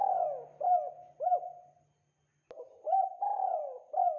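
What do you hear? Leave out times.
Spotted dove (tekukur) cooing.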